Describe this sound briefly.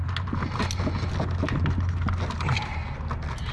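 Plastic wiring-harness connectors being worked off a PCM (engine computer): a string of short clicks, snaps and plastic rattles as the locking flaps are pushed up and the plugs pulled out.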